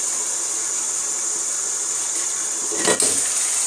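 A steady hiss of pots cooking on the stove, broken by two short knocks, about two and a half seconds in and again near the end, as a glass pot lid is lifted and handled against the pot.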